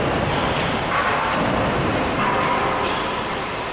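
Workshop background noise: a steady, even machinery hum with a few faint knocks and two brief hissing swells, about a second in and again about two and a half seconds in.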